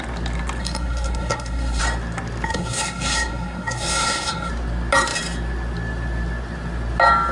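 Wooden spoon scraping thick sugar wax out of a stainless steel saucepan into a glass bowl, with two sharp clinks of the cookware about halfway and near the end, the second ringing briefly.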